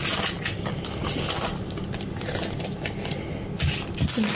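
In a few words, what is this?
plastic bag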